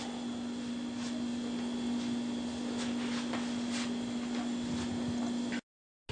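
Steady hiss of a television tuned to static, over a steady low hum, with a few faint clicks; it cuts off abruptly near the end.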